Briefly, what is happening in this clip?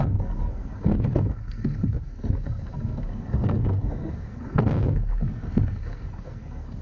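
Edon TS515 single scull being rowed: water rushing along the hull and oars, with low wind rumble on the boat-mounted microphone.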